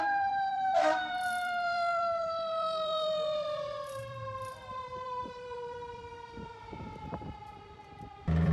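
Fire engine siren winding up quickly, then winding down in one slow, steady fall in pitch lasting about eight seconds, the long coast-down of a mechanical siren.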